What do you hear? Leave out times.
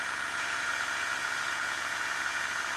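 Challenger II ultralight's engine and propeller running steadily in flight, with rushing air.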